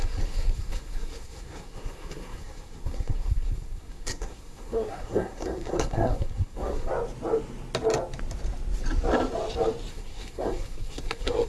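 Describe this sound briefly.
Wires being handled and pushed into place behind a 3D printer's control board: rustling and light clicks.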